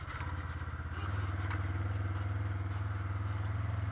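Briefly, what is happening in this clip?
ATV engine running steadily while riding over a bumpy old railroad bed, with knocks and clatter from the vehicle bouncing over the remaining ties.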